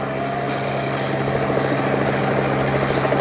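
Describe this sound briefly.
Robinson R44 helicopter hovering close by: a loud, steady rotor and engine din over a constant low hum.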